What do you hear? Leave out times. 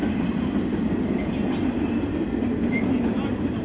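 Double-stack intermodal freight train's railcars passing close by: a steady rumble of wheels on the rails.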